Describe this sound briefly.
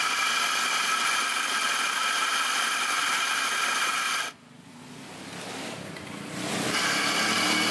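Electric espresso grinder running steadily as it grinds coffee into a portafilter.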